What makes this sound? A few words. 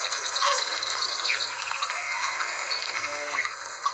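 room ambience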